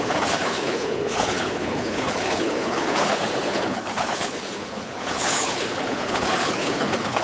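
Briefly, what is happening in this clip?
Double-stack intermodal freight cars rolling past close by: a steady loud rumble of wheels on rail with a recurring clickety-clack as wheel sets pass over the track.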